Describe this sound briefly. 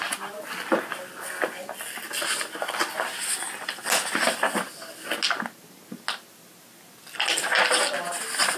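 Paper and a workbook being handled.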